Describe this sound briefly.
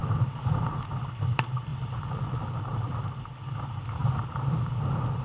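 Sea water rushing and splashing against a sit-on-top kayak's hull as it is paddled out through breaking surf.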